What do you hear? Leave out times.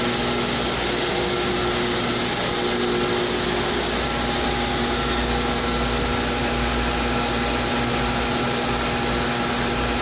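Pool pump running steadily: an even rushing noise with a constant multi-tone motor hum.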